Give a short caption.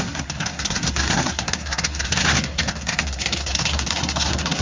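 A motor vehicle driving past on the street.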